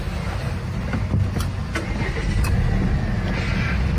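A 2020 Volvo S60 T6's turbocharged and supercharged engine starting, heard from inside the cabin: one short thump about one and a half seconds in, then a low, steady idle.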